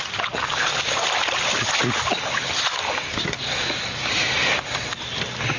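Rustling grass and handling knocks as a PVC-pipe eel trap is pulled up out of a flooded hole in the mud, with water sloshing in and out of the pipe.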